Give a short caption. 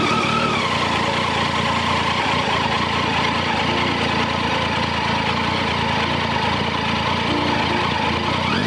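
Triumph Tiger 800XC's three-cylinder engine running on the road, with wind rushing over the microphone.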